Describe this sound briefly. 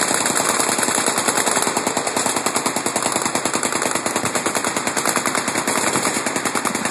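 Many machine guns firing full-auto at once from a firing line, a dense unbroken barrage of shots.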